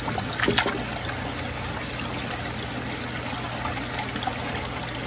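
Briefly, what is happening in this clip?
Water trickling steadily over a low steady hum.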